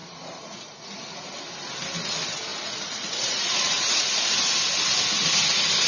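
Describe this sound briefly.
Model train running around its track.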